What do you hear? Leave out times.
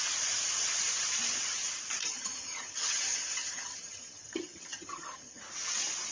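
Onion-tomato masala sizzling in a metal kadhai just after water has been added.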